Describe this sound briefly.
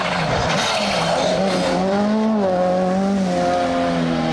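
Rally cars at full throttle on a gravel special stage, three passes cut one after another.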